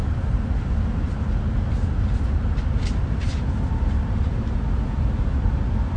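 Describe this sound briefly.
Cabin running noise of an E5 series Shinkansen car: a steady low rumble with faint steady tones and a few light clicks.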